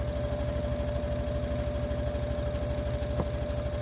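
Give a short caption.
Electric domestic sewing machine stitching a straight seam through layered fabric.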